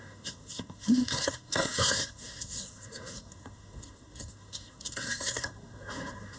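Paper scraps rustling and crinkling as they are handled and picked through, in short scattered bursts, the loudest about one to two seconds in.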